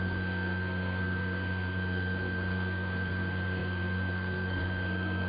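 Steady electrical hum with a constant high-pitched tone over faint hiss, unchanging throughout, with no other sounds.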